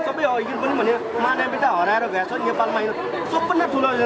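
Speech only: a man talking, with other voices in the background.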